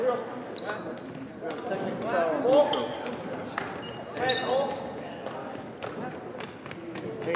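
Basketball bouncing on a hardwood gym court, with several sharp knocks and brief high squeaks, under the voices of players and spectators.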